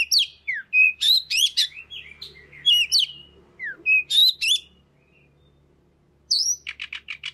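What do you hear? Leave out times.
Oriental magpie-robin singing: bursts of quick, varied high whistled phrases mixed with a few harsh, buzzy rattles, separated by short pauses.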